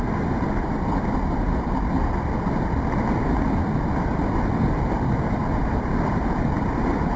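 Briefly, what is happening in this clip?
Waterfall cascading over rocks into a foaming pool: a steady, loud, deep rush of water.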